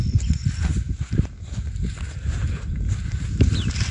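Wind buffeting the microphone, a gusty low rumble that rises and falls, with a few light knocks from handling.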